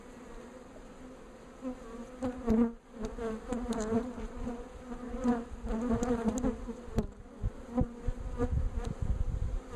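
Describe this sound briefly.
A swarm of honeybees buzzing around an open hive, a steady hum with individual bees passing close by, their pitch wavering as they fly past. A few sharp clicks sound now and then.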